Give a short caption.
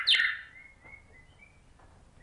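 White-rumped shama (murai batu) singing in loud phrases: strings of rapidly repeated notes and fast high trills, broken by short pauses. A faint low hum runs underneath.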